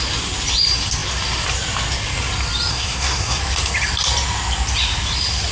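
Outdoor ambience by a ditch: a few short, high chirps about two seconds apart over a steady low rumble, with two or three sharp clicks in the middle.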